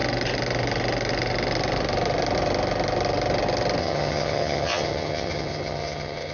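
A small machine running with a fast, steady mechanical rattle. There is one sharp click about five seconds in, and the sound fades out over the last two seconds.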